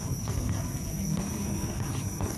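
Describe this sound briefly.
A basketball bouncing on an outdoor hard court: irregular thuds as players dribble and shoot. A steady high insect drone runs underneath.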